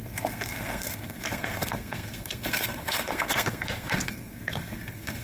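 Plastic packaging being handled and opened: irregular crinkles and clicks from plastic wrap and a clear hard-plastic box, with one sharper click about four seconds in.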